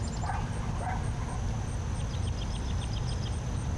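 Outdoor ambience at a pond: a steady low rumble with faint high insect-like trills and ticking, and two faint short animal calls about half a second and a second in.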